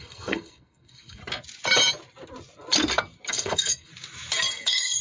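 A series of hammer blows on steel, knocking an old CV axle's splined outer shaft out of the wheel hub and steering knuckle; sharp metallic clanks, the last one near the end leaving a ringing tone.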